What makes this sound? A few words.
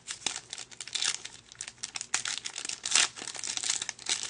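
card pack wrapper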